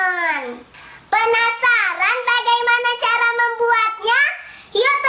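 A young girl singing in a high voice. A long note slides down in pitch, then after a short pause comes a run of held, sung notes.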